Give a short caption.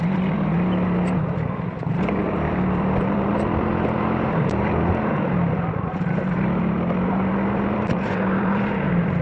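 Motor scooter engine running while being ridden through traffic, its pitch rising and falling with the throttle, under a steady rush of wind on the microphone.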